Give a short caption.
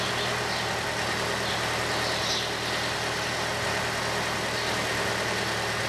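Mitsubishi Colt's 1.5-litre four-cylinder petrol engine idling steadily with a faint whine, running on freshly changed oil and a new oil filter.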